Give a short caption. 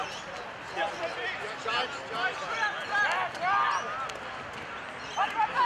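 Several men's voices calling out across an open football ground, overlapping and indistinct.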